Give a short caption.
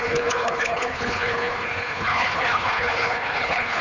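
Shetland ponies galloping on a sand arena, their hoofbeats picked up by the rider's helmet camera, under a race commentary over the public address and crowd noise.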